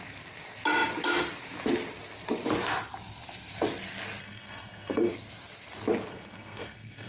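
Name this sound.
spatula stirring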